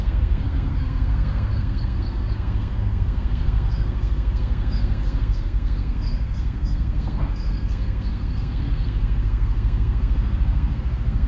Geinegge, Hamm, Germany - borderline mix at the Geinegge
i’m sitting on a bench right at a local stream know as “Geinegge”; it’s a small strip of land along the stream, in parts even like a valley, re-invented as a kind of nature reserve… immediately behind me begins a seizable industrial area… listening to the seasonal mix the borderline creates...
8 May 2015, 14:55